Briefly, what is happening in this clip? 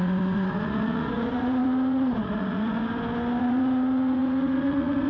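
On-board sound of a racing motorcycle's engine at speed around a road circuit, its pitch swelling under throttle and falling back, with several sharp dips at gear changes and braking. Wind rush runs underneath.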